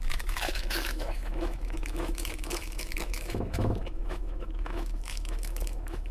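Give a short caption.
Crisp raw iceberg lettuce being chewed and crunched continuously, close to a clip-on microphone, with leaves torn and peeled off the head now and then. The crunching swells in several louder spells.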